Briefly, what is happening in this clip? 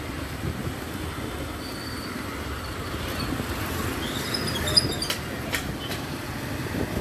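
Riding along on a motorcycle: a steady low rumble of the engine mixed with wind on the microphone.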